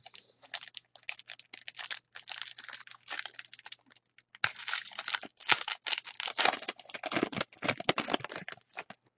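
Foil wrapper of a hockey card pack crinkling and the cards inside rustling as they are handled, an irregular crackle in quick runs with short pauses.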